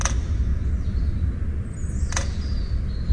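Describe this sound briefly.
Outdoor ambience.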